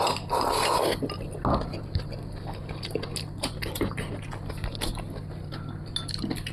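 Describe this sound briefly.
Eating sounds.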